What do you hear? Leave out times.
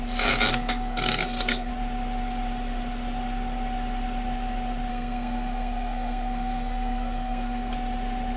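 Electric potter's wheel running with a steady humming whine.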